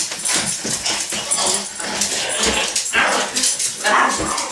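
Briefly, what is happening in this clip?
A small dog whining and yapping, over scuffling.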